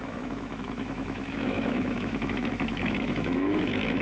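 Formula Junior single-seater racing car engines running and growing louder, with a rev rising and falling near the end.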